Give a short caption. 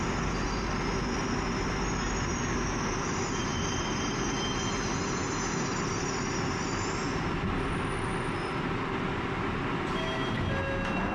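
Northern line 1995 Stock tube train heard from inside the carriage as it slows into a station.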